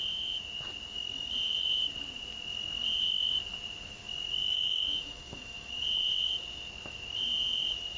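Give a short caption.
Crickets chirping.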